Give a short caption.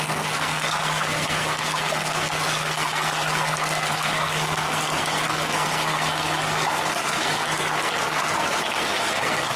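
Shallow creek water trickling and babbling over rocks, a steady even rush with no pauses.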